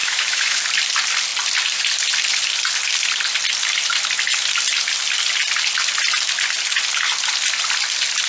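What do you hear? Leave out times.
Light rain: a steady, dense patter of many small drops.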